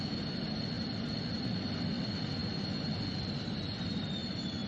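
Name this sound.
jet engine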